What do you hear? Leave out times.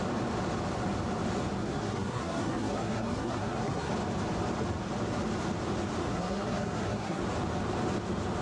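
Steady road noise inside a 2011 VW Tiguan SEL 4Motion cruising at highway speed: an even tyre rumble and cabin hum from its 18-inch wheels on concrete pavement, with no sudden events.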